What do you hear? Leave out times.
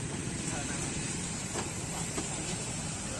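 A motor vehicle engine running steadily under indistinct voices.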